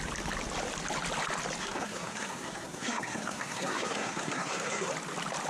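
Small waves lapping and splashing against a rocky lake shore, a steady wash with many small irregular splashes.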